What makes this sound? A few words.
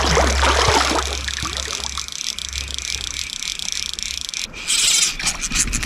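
fly reel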